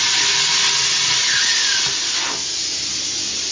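Plasma cutter hissing steadily as it cuts through the steel bottom of an air compressor tank; the hiss drops a little about halfway through.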